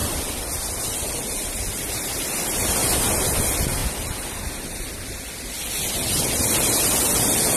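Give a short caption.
Sea surf breaking and washing up a pebble beach.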